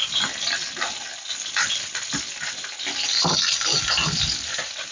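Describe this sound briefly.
Pork ribs sizzling in a frying pan, with clicks and knocks as chopped vegetable pieces are dropped and pressed into a glass jar.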